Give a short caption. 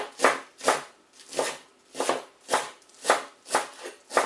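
A Chinese cleaver chopping garlic chives on a bamboo cutting board.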